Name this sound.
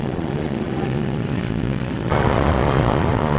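armored vehicle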